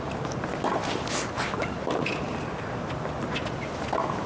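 Tennis rally on a hard court: three sharp racket strikes on the ball, the second about a second and a quarter after the first and the third about two seconds later.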